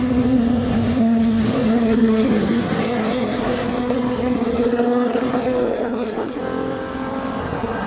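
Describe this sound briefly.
Several motorcycles on a race circuit, engines revving and passing by, their pitches rising and falling and crossing one another.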